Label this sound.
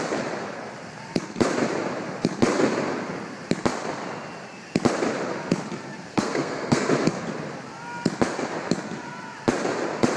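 fireworks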